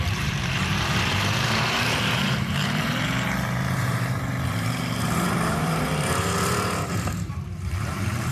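Several demolition derby cars' engines running and revving hard, their pitch rising and falling over one another, with a brief lull about seven seconds in.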